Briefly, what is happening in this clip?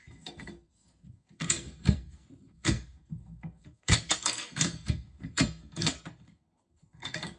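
Sharp metallic clicks and clacks of a magazine being pushed into and pulled out of a bolt-action rifle chassis's magazine well, in several quick runs.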